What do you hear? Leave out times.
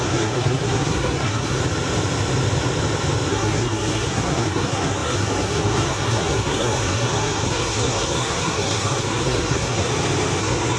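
Airbus A340-600's Rolls-Royce Trent 500 turbofan engines running during a ground engine run-up: a steady, loud rushing noise with several high, steady whining tones over it.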